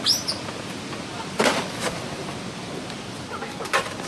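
A baby macaque gives one short high squeak near the start, followed by a few sharp knocks, the loudest about one and a half seconds in and another near four seconds.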